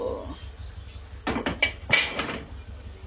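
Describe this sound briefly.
Metal clatter of a frying pan and the utensils in it being set down on a gas stove.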